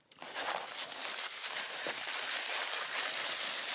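Brown kraft packing paper crinkling and rustling as it is unwrapped by hand, starting a moment in and going on steadily.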